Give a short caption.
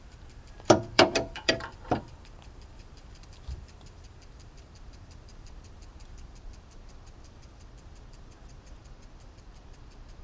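Hand work on an excavator's fuel filter and engine parts.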